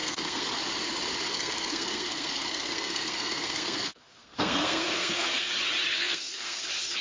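Milling machine running with an end mill cutting a port slot into a solid cast-iron cylinder block: a steady motor hum with a whine. After a brief break about four seconds in, the motor spins up again with a rising tone and a steady hiss over it.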